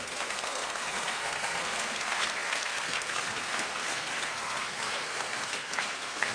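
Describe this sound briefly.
Audience applause.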